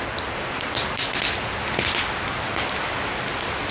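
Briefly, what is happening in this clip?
Wood campfire crackling, with irregular sharp pops and snaps over a steady background hiss.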